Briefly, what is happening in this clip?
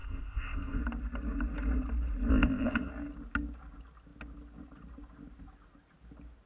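Water washing and gurgling along the hull of a small wooden sailing dinghy under way, with a steady low rumble of wind on the microphone and a few sharp knocks from the boat's fittings.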